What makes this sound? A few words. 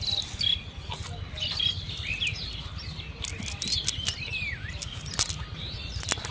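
bird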